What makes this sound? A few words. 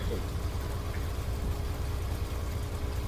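combine harvester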